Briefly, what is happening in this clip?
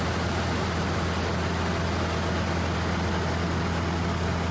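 Steady engine drone inside the cabin of an aircraft in flight, a loud low hum that does not change.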